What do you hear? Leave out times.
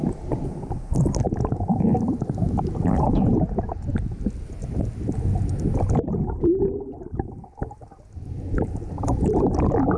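Muffled underwater rumbling and gurgling of water around a GoPro 5 housing on a full face snorkel mask while the snorkeler swims, with scattered small clicks.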